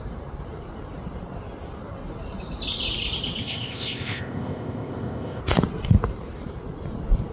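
A rapid, high-pitched trilling call that steps down in pitch, running from about one and a half seconds in to about four and a half, over a faint outdoor background. About five and a half seconds in come two sharp knocks, the second one the loudest sound.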